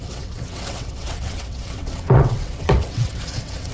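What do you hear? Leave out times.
A chef's knife slicing through rolls of gimbap on a wooden cutting board, the blade knocking on the board now and then, with the crinkle of disposable plastic food gloves.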